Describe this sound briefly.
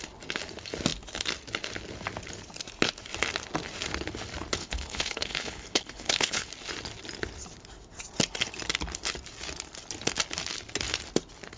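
Blocks of plain gym chalk crushed and crumbled in bare hands: a dense run of crunching and crackling, with louder snaps where pieces break, as the chalk falls apart into crumbs and powder.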